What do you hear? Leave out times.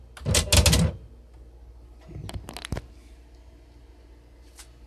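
Smith Corona PWP 3 word processor's typewriter mechanism at work.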